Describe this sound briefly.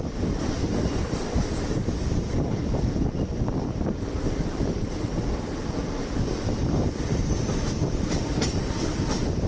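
Mumbai suburban electric local train running at speed, heard from its open doorway: a steady, loud rumble of wheels on the rails with rushing air, and occasional light clicks.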